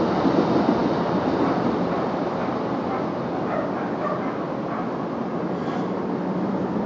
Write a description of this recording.
Recording from outside pet care facility next door to the Chicago Artists Coalition where my studio was located.